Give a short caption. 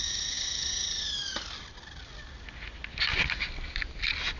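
Electric motor and rotor of a small radio-controlled helicopter whining steadily at a high pitch that wavers slightly.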